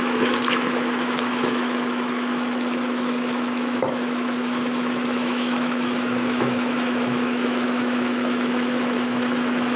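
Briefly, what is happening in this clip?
Chicken adobo simmering in its soy-vinegar sauce in a nonstick pan, a steady sizzle, over a steady low hum.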